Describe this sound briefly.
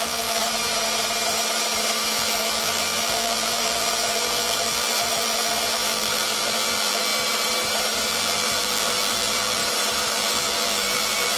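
Femi NG120 portable band saw cutting dry through 2-inch square steel tubing with a quarter-inch wall.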